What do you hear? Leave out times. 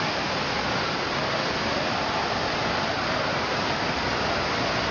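Steady rushing and splashing of water from an indoor water park's lazy river and water features, with faint voices in the background.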